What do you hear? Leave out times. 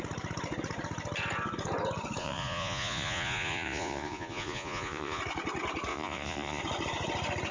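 1967 Gravely C8 walk-behind tractor's single-cylinder engine starting for the first time after a custom restoration.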